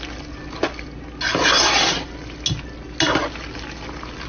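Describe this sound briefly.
Thick macaroni and cheese being stirred in a pot with a utensil: several short bursts of wet mixing noise, with a few light clicks of the utensil against the pot.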